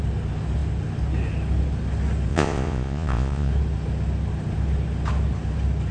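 Low, steady engine rumble, with a sharp knock about two and a half seconds in and two fainter knocks after it.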